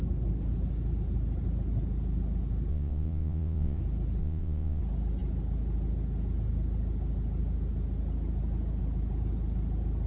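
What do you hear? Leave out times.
Strong wind buffeting a car, heard from inside the cabin as a steady low rumble.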